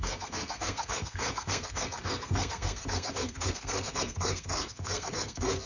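Small folded piece of sandpaper rubbed quickly back and forth over denim jeans, a run of rhythmic scratchy strokes as it wears through the blue threads to raise the white cross-threads. The rubbing stops shortly before the end.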